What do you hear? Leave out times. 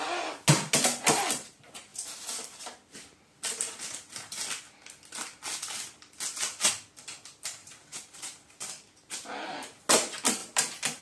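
A pet crow crinkling and pecking a paper balloon in quick, irregular bursts of crackling and rustling.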